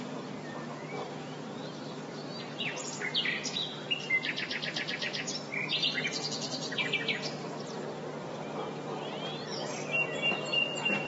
Popoli Provincia di Pescara, Italia - Uccelli